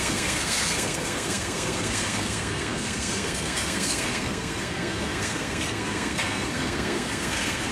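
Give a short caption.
Freight train's covered hoppers and tank cars rolling steadily past, a continuous heavy rumble with irregular sharp clicks from the wheels passing over rail joints.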